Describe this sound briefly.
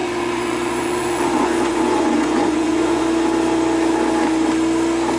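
Powersmart PS10 electric chipper-shredder running with a steady motor whine while it grinds up branches fed into it. Louder crunching comes in patches.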